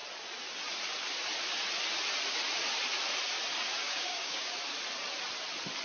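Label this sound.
background noise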